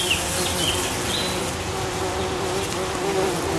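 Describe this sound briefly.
Many buff-tailed bumblebees buzzing together at their nest: a steady hum of overlapping wingbeat tones that waver in pitch.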